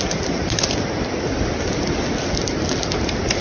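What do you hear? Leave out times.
Small campfire crackling.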